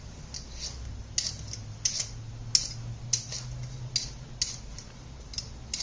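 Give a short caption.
Potato being peeled by hand.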